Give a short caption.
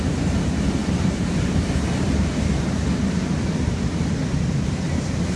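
Freight train cars rolling past at close range, a steady low rumble of steel wheels on rail.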